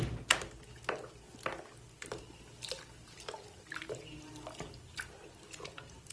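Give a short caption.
Water dripping into a sink full of water.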